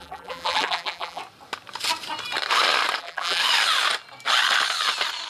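Rotary hammer with an SDS-plus concrete core hole saw grinding through a concrete hollow block in three short bursts, a little past halfway, then stopping as the bit is lifted clear.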